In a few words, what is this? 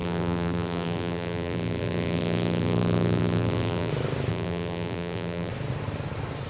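vehicle engine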